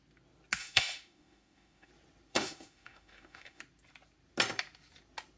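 Plastic snap-fit clips of a Dyson DC58 battery pack housing popping loose as the case is pried apart with a plastic tool: sharp snaps, a close pair about half a second in, then three more spaced a second or two apart.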